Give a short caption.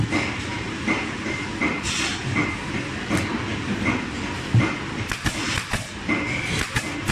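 Pneumatic staple gun firing repeatedly into cloth and wood, sharp clacks coming in quick clusters, with brief hisses of air now and then, over a steady background hiss.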